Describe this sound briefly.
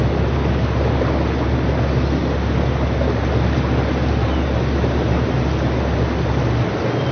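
Steady, even rushing noise with no distinct calls.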